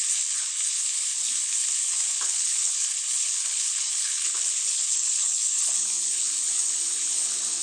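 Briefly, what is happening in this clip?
Shredded cabbage sizzling loudly in hot oil with fried onions in a steel cooking pot.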